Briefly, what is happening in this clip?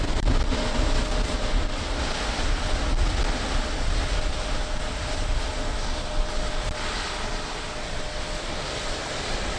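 Airbus A350's Rolls-Royce Trent XWB jet engines running as the airliner rolls along the runway during a rejected take-off.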